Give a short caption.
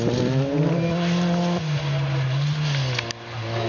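Peugeot 206 rally car's engine at full throttle on a gravel stage, its pitch climbing and dropping repeatedly as it revs and shifts through the gears.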